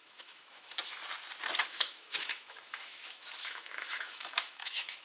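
Pages of a paper sticker album being turned and handled: a run of rustling and crinkling with a few sharp paper snaps, starting about a second in.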